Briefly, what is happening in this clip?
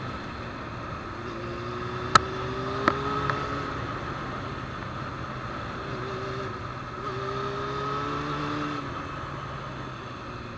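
Sport motorcycle engine pulling hard and easing off again and again through the bends, its pitch rising with each pull, over a steady rush of wind noise.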